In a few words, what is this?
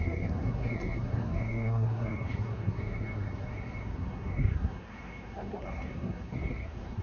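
forklift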